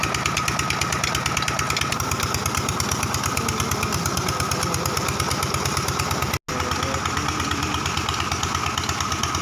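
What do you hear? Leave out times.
Peter (Petter-type) diesel engine running steadily with a fast, even exhaust beat under the load of a tubewell pump.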